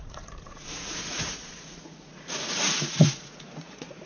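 Plastic bags rustling and crinkling as they are handled, in two bursts of about a second each.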